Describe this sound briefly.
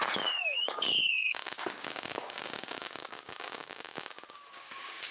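Ground-level consumer fireworks going off.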